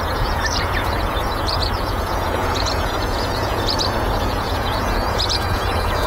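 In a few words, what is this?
model airplane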